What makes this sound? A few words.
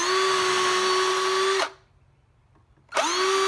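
drill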